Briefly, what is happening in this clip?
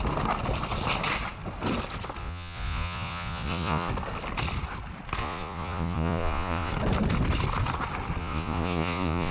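Mondraker Chaser e-mountain bike riding downhill on a dirt trail: steady tyre noise over the ground with frequent knocks and rattles from the bike, and wind buffeting the microphone.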